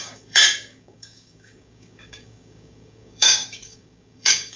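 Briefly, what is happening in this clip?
A metal spoon clinking and scraping against a bowl as tuna salad is scooped out and spread onto bagel halves: irregular sharp clinks with quiet gaps between them.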